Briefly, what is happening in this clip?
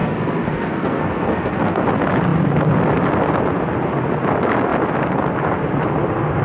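B-1B bomber's four afterburning General Electric F101 turbofans rumbling and crackling as the aircraft climbs away after takeoff, the roar slowly fading with distance.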